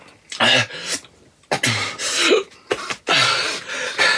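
A young man coughing and gasping for breath in three bouts, his throat burning after eating an extremely hot pepper chip; he has the hiccups.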